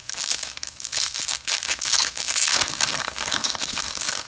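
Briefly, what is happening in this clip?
Foil wrapper of a hockey card pack being torn open by hand.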